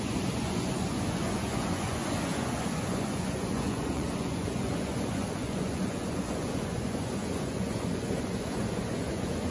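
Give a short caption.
Flood-swollen mountain creek rushing over rocks as whitewater rapids.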